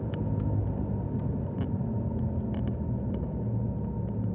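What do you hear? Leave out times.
Car driving on the road, heard from inside the cabin: a steady rumble of engine and tyres, with a few faint clicks.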